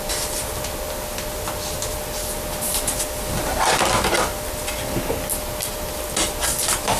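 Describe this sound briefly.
Handling noise of trading cards and a pack wrapper: scattered light clicks and rustles.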